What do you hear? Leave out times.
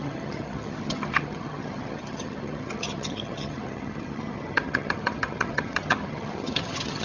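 Sharp clicks over a steady low hiss: a few single clicks.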